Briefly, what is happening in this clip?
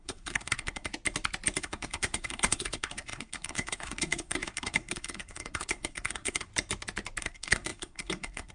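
Custom Vortex Pok3r mechanical keyboard with Zealiostotle switches (clicky, Zealio-based hybrids with click jackets) and SA-profile keycaps, typed on continuously at a brisk, even pace.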